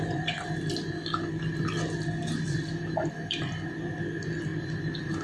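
Eating rice and beef rendang by hand: faint wet squishes and small clicks as fingers press the food together on a steel plate, along with chewing, over a steady low hum.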